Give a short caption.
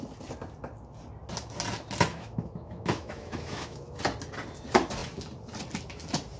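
A utility knife cutting packing tape and cardboard on a shipping box, with scattered scrapes and rips as the box is opened.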